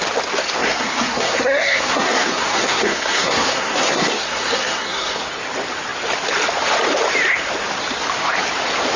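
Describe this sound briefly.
Splashing and rustling of wet clothing in shallow river water, with several short chirping animal calls scattered through.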